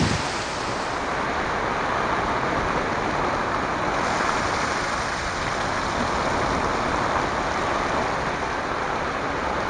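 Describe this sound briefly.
Steady rushing roar of a waterfall; its tone changes abruptly a few times.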